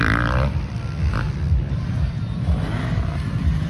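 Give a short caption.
Motocross motorcycle engines racing, revving up and down again and again as they accelerate and shift.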